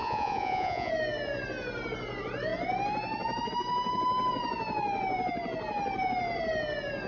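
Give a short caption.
Police siren in a slow wail.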